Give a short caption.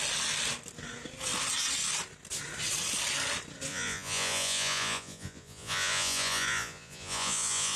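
Goat being milked by hand.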